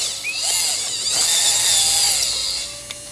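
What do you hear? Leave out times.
Radio-controlled scale-model Liebherr LR 632 crawler loader working.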